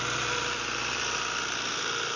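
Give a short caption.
Engine of silage-making machinery running steadily.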